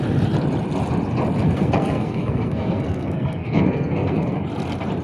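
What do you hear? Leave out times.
Wind rumbling on the microphone over river water sloshing around a person wading and hauling in a gill net by hand, with a few brief splashes.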